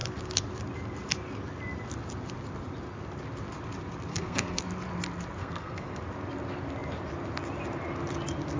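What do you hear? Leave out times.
Three lop-eared rabbits nibbling and chewing dandelion flowers and stems: a steady run of small crisp crunches and clicks.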